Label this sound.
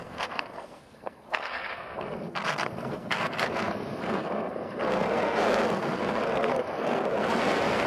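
wind noise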